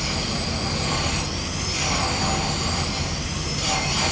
Berlin, Marx-Engels-Forum - Marx and Engels leaving
workers lifting Friedrich Engels from his place at Marx-Engels-Forum. because of the planned new subway U5, Marx and Engels have to move about 150m to a temporary home. at this place, they will look straight west instead of east as before. many journalists are present.
Berlin, Deutschland, 7 September 2010, ~13:00